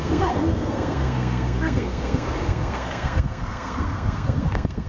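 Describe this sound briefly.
Wind buffeting the microphone of a handheld camera while walking, with a few short voice sounds.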